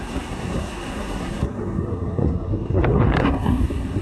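Polaris RZR side-by-side running on the move, its engine a steady low rumble under wind buffeting the microphone, with a louder rush of wind noise about three seconds in.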